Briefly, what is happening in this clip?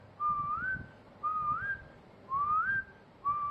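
A person whistling.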